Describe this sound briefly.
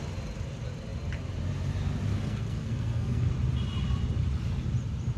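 Steady car engine and road noise heard from inside the cabin while driving slowly in traffic.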